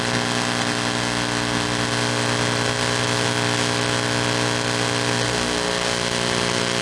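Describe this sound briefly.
Steady, fairly loud electrical mains hum with a dense stack of even overtones, unchanging.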